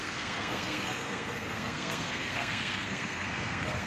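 Low talk between men, half buried under a steady loud rushing noise.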